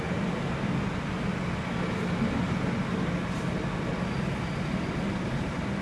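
Steady low mechanical hum under an even hiss of background noise, constant throughout with no breaks or changes.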